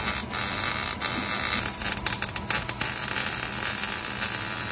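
Arc welding on a new 3-inch exhaust pipe joint: a steady buzzing crackle that breaks off and restarts several times between about a half and three seconds in, and stops near the end.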